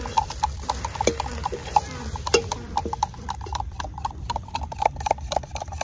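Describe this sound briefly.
Beaten egg frying in oil in an aluminium kadai.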